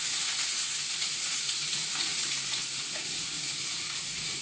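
Freshly added chopped onions, green chillies, ginger and garlic sizzling in hot oil in a nonstick wok, a steady hiss with faint scattered crackles.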